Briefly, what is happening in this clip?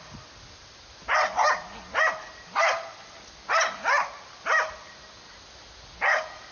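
A dog barking in a string of short, sharp barks, singly and in quick pairs and threes.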